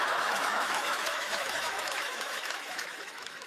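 Studio audience applauding and laughing in response to a comedian's punchline. The applause is loudest at first and dies away steadily.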